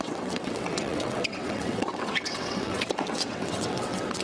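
Tennis rally: sharp pops of rackets striking the ball and the ball bouncing on a hard court, about one every second or so, with the players' footsteps and a steady arena hum beneath.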